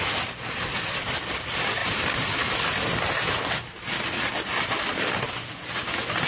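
Thin disposable plastic glove crinkling and rustling as it is handled and pulled on by hand, in uneven swells.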